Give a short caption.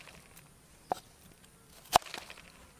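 Irregular sharp knocks and clicks, about a dozen over the span, the strongest ones crisp and reaching high, with fainter ticks between.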